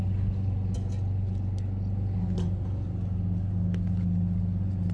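Steady low hum of a running motor or engine, unchanging throughout, with a few faint clicks and rustles over it.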